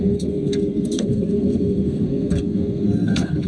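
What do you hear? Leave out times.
Airliner cabin noise while taxiing after landing: the steady hum of the jet engines at idle over a continuous low rumble, with a steady tone running through it. Scattered clicks and rattles come from inside the cabin.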